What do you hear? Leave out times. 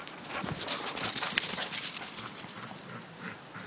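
A dog panting on a walk.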